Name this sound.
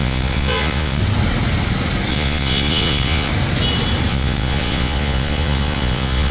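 traffic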